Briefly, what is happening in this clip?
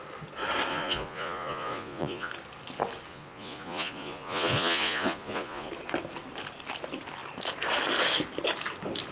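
Two people eating spicy instant noodles with chopsticks.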